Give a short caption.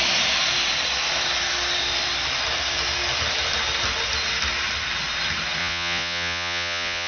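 Rapido N scale Turbo Train's LokSound sound decoder playing a steady turbine whine and hiss as the model runs at full throttle.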